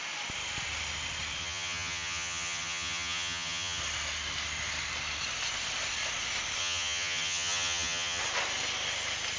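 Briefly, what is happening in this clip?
Battery-powered toy train's small motor and gears whirring steadily as it runs along plastic track, a constant high hiss.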